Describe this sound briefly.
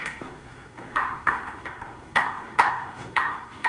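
Ping-pong ball being struck and bouncing on the table.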